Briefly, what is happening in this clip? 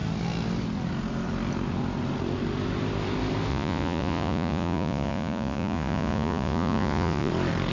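Several go-kart engines racing on a dirt flat track, their pitch rising and falling as the karts accelerate and back off through the turns.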